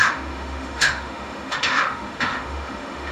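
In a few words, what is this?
ratchet wrench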